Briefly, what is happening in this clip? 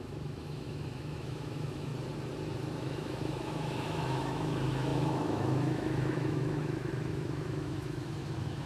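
Road traffic.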